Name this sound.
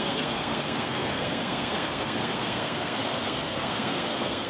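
stream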